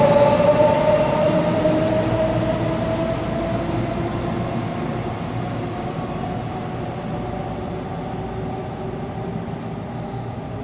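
Taiwan Railways EMU500-series electric multiple unit pulling away: its traction motors whine in a slowly rising pitch over the rumble of the wheels as it accelerates. The sound fades steadily as the train goes away.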